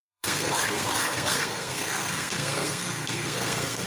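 Onion and tomato mixture sizzling in a pan while a wooden spatula stirs it, with a few light taps of the spatula against the pan. It starts after a brief moment of dead silence.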